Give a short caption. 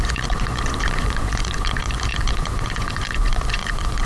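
Irregular light tapping and clicking, many small ticks at uneven intervals over a low steady rumble.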